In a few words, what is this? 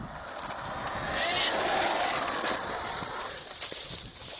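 skateboard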